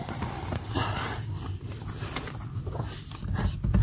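A sharp knock right at the start, then faint irregular bumping and rubbing as a handheld phone is manoeuvred into a car footwell beside the pedals.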